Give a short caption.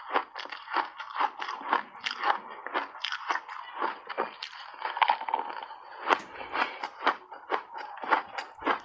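Crunching and chewing of mouthfuls of refrozen ice chunks coated in matcha and milk powder, a rapid, unbroken run of crisp crunches.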